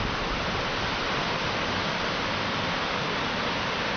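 Kirifuri Falls waterfall: a steady, even rush of falling water.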